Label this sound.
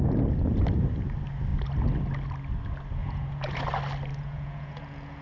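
fish splash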